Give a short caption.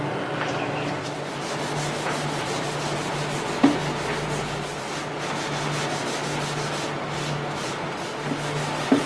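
Steel wool wet with alcohol scrubbing steadily over the old finish of a mahogany desk, washing off the dirt, with a steady low hum underneath and a few light clicks.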